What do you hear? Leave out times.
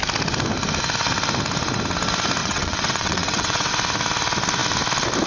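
Engine of a vintage Clifford Mk1 two-wheel walk-behind tractor with a J.A.P. engine, running steadily under load with a rapid, pulsing exhaust beat as it ploughs.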